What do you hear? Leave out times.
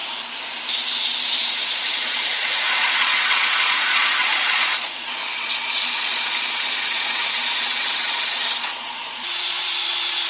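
Belt sander running, its belt hissing as it grinds a wooden handle.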